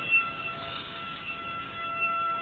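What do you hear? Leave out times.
A steady, high-pitched alarm tone with overtones, held at one pitch without rising or falling, over faint background noise.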